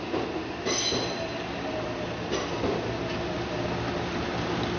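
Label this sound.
train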